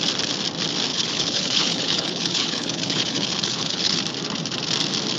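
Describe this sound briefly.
Heavy rain on a car's roof and windshield, heard from inside the cabin as a steady hiss, over the car's engine and its tyres on the wet road.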